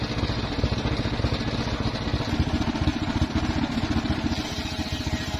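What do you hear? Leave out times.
Engine-driven homemade circular sawmill running steadily, its large blade ripping teak lengthwise into rafters.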